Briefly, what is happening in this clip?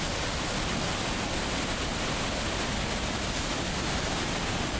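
Loud, steady rush of a river waterfall: churning whitewater pouring over rocks in a gorge.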